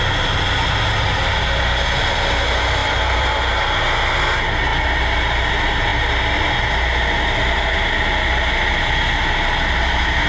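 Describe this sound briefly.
Steady mechanical drone heard underwater during propeller polishing work, with a strong low hum and a steady high whine.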